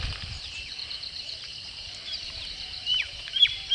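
Birds chirping in short, quick downward-sliding notes that come faster and louder near the end, over a steady high-pitched insect drone. A brief low rumble at the very start.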